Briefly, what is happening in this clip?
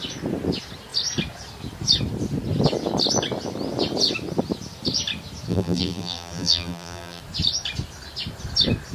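Small birds chirping constantly in quick, short, high notes, over a low, uneven rumble.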